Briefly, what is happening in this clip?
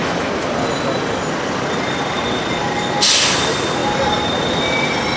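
A tram passing on a city street, with a thin steady high squeal from its wheels on the rails over a general traffic hum.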